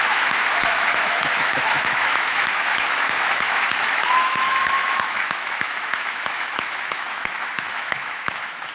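Audience applause, with one pair of hands clapping close by, crisp and regular at about three claps a second. The applause dies away over the last few seconds.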